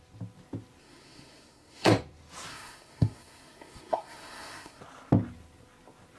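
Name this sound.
hammer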